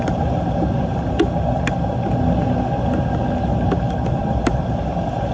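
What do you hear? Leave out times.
Floodwater draining in a whirlpool down a street storm drain, a steady low rushing gurgle, with irregular small ticks of raindrops landing on the water.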